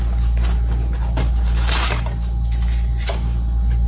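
Heavy 33-ounce selvedge denim jeans being handled and set down: a few scattered soft rustles and brushes of the stiff fabric, over a steady low hum.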